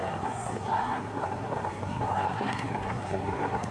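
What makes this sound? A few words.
horse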